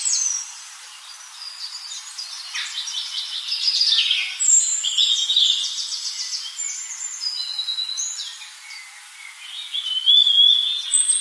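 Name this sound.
bird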